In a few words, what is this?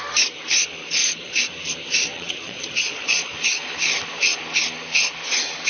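spray paint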